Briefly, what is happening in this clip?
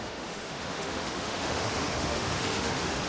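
Ocean surf: a steady wash of waves breaking on a rocky shore.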